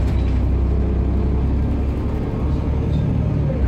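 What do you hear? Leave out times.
Volvo B7TL double-decker bus heard from inside the lower saloon while under way.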